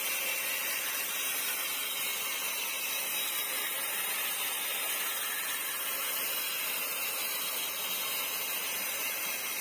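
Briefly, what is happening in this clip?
Old bandsaw blade sawing lengthwise through a thick slab of dry log.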